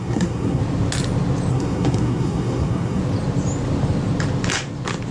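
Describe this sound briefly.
A few sharp clicks and taps of small metal camera parts and tools being handled as a Kodak Retina IIIS body is dismantled.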